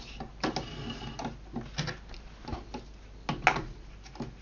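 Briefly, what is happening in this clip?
Scattered light clicks and knocks of plastic and metal fittings being handled as a GoPro-style mount, diving-light housing and magnet are fitted to a telescopic pole.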